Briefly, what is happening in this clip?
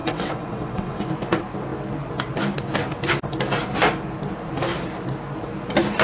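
Two metal spatulas chopping and scraping ice cream mixture on the frozen metal plate of a rolled-ice-cream cold pan: irregular clicks and scrapes, with a few sharper taps of the blades on the plate.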